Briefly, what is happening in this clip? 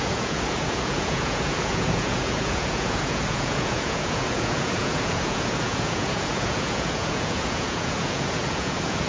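Steady, even rush of a woodland stream running over rocks.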